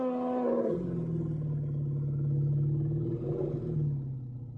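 Recreated Columbian mammoth call: it opens higher-pitched, drops at about one second into a long, low, steady rumbling call, and fades out near the end.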